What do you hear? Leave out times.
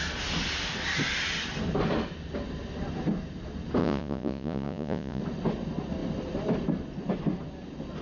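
Steam train of HG 3/4 locomotive BFD 9, heard from a carriage window.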